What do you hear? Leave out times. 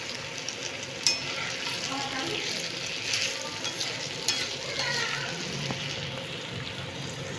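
Potato pieces sizzling steadily in hot oil on a flat griddle (tawa) while their moisture cooks off, with a metal spatula scraping and clacking against the pan as they are stirred.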